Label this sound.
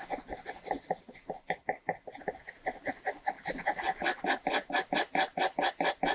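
ballpoint pen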